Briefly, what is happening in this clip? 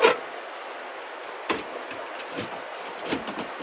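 Metal stovepipe sections clicking and knocking as they are handled and fitted back together by hand: a handful of scattered sharp knocks.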